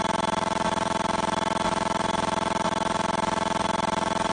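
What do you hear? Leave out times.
A steady, unchanging hum made of several held tones, at a constant level throughout.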